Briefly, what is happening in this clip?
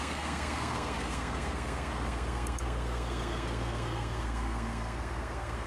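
Heavy diesel trucks, Hino cargo trucks among them, driving past close by on a highway: a loud, steady low engine rumble with tyre noise.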